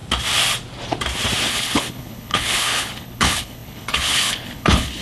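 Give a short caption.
Push broom sweeping a concrete floor.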